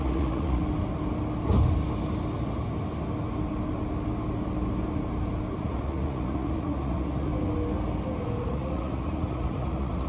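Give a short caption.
Yokohama Green Line 10000 series linear-motor subway train running through a tunnel, heard from inside the rear cab.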